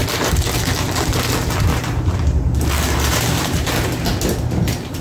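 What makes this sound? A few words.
plastic bag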